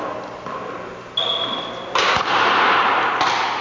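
One-wall handball play on a wooden gym floor: a short high squeak about one and a half seconds in, then from about two seconds a louder noisy stretch with a few sharp smacks of the ball.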